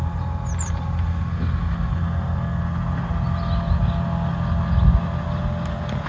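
A steady low mechanical hum, with a short soft knock about four and a half seconds in.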